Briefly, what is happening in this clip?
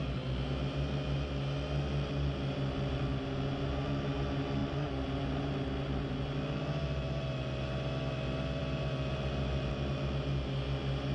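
Quadcopter drone's electric motors and propellers whining steadily, heard close up from its onboard camera.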